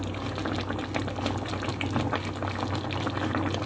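Pepper steak in brown gravy simmering in a pot: faint bubbling with many small scattered pops, over a low steady hum.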